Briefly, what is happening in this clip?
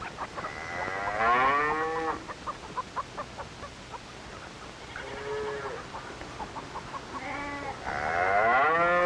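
A sick cow bawling, five drawn-out calls that rise and fall in pitch.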